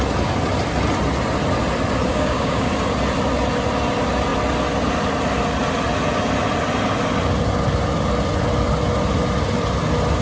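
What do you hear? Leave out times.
Case IH 8260 Axial-Flow combine running steadily, its engine drone carrying a steady whine.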